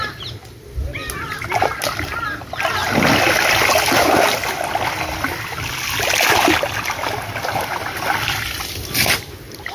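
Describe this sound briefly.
Irregular splashing and sloshing of water and wet mud as a cast net is hauled out of a shallow muddy creek and dragged up a mudbank, with squelching steps in the mud.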